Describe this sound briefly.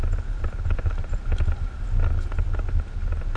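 A 56V electric mountainboard on 10-inch tires rolling over grass: a steady high motor whine over a low rumble, with irregular clicks and knocks as the board bumps along.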